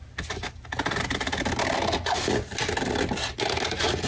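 Scissors cutting through a paper napkin glued to a scrap of paper: a quiet run of snips and paper rustle starting about a second in.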